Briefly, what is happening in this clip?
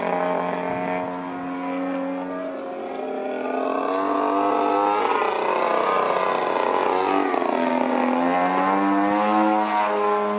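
Gasoline engine and propeller of a Hangar 9 Cap 232 80-inch RC aerobatic airplane in flight.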